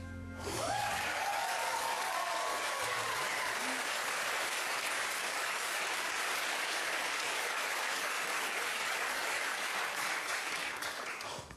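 Studio audience applauding and cheering, starting about a second in and stopping sharply about two seconds before the end.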